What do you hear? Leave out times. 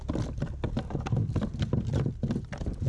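A freshly caught piraputanga flopping and thrashing in the plastic hull of a kayak.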